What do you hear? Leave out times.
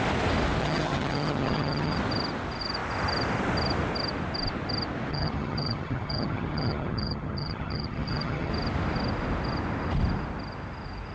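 Sea waves washing onto the shore.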